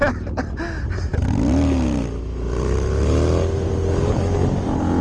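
Harley-Davidson Dyna V-twin through a Bassani Road Rage 2-into-1 exhaust: a quick rev about one and a half seconds in, then the bike pulls away with the engine note rising and settles into a steady run.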